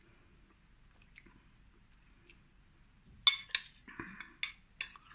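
A metal spoon clinking and scraping against a ceramic bowl. About six sharp clinks come in quick succession, starting about three seconds in.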